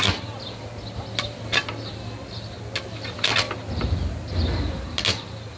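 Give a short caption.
A homemade salt-water arc welder: a thin iron electrode held in pliers snaps and crackles in short, irregular sparks against a steel plate, and the arc never holds. The salt in the water is not yet fully dissolved, which the maker says keeps it from welding well.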